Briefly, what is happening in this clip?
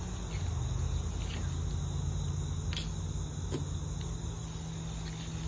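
Crickets chirping steadily over a low steady hum, with a few faint clicks scattered through.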